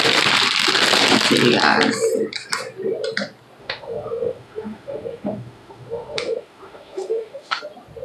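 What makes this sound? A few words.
handling noise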